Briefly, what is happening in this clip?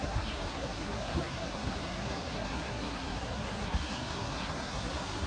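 Steady rushing of river rapids in the gorge below, with wind buffeting the microphone in an uneven low rumble.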